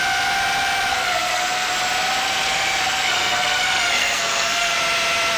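A small RC drone's electric motors and propellers whining steadily, recorded close up from its onboard camera, with wind hiss. The pitch drifts slowly lower through the flight.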